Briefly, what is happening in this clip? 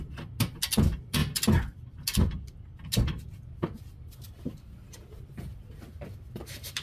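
Metal hand tools clinking, clicking and scraping as the brake pad support plate bolts are tightened and torqued: scattered sharp clicks.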